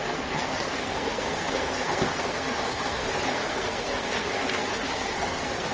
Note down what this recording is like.
Mill race ... Caudwell Mill ... Rowsley ... lavalier mics clipped to clothes pegs ... fastened to sandwich box ...